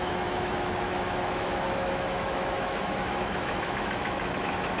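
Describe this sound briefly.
The ship's machinery, with its engines, generators and ventilation fans, giving a steady drone with a low hum and several held tones as the 400 m container ship HMM Stockholm passes close by.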